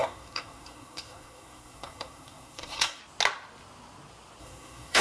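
Scoped bolt-action hunting rifle fired once near the end, a single loud shot with a short ringing tail. Before it, a few light clicks and two sharper clicks about three seconds in, as the rifle is handled on the bench.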